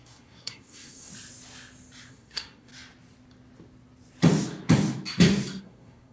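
Hand ink roller (brayer) worked through printing ink: a soft hiss about a second in, then three loud rolling strokes in quick succession, each about half a second long.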